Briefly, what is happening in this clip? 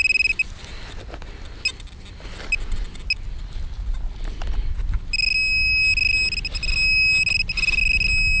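Handheld metal-detecting pinpointer probed into a dug hole, beeping at a high fixed pitch: quick pulses.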